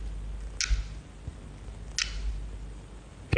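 Four faint, sharp clicks spaced a little over a second apart, the last one slightly fuller.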